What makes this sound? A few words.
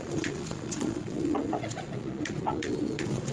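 finger snap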